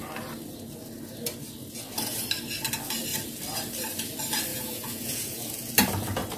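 Hot oil in a frying pan crackling and sizzling steadily with the heat just turned off, and one sharp click about five and a half seconds in.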